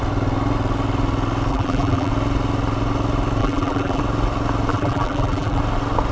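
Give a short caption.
Royal Enfield Himalayan single-cylinder motorcycle engine pulling away.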